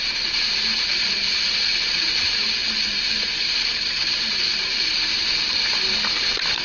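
Steady background hiss, broken near the end by a quick run of sharp clicks and taps.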